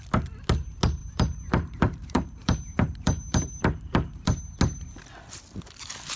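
Claw hammer striking nails into a wooden fence board: a fast, even run of blows, about three a second, that stops about four and a half seconds in.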